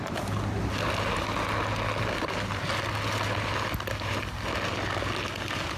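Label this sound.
snow shovel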